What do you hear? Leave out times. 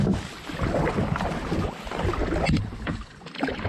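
Kayak paddling: the paddle blades dip and splash in irregular strokes, with water dripping and trickling off the blades.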